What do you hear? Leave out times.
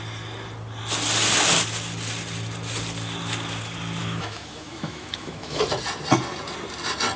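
Seasoning being added by hand to a chopped-greens filling in a metal bowl.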